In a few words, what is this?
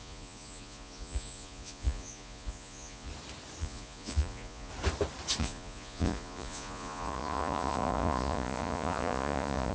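paint cups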